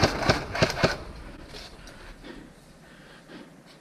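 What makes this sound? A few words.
footsteps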